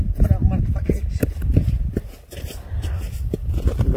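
Boots crunching on snow-covered lake ice as someone walks up: irregular crunches and clicks over a low rumble of wind on the microphone, with faint voices.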